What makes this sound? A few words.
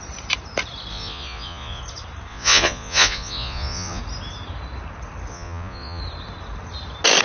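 food chopper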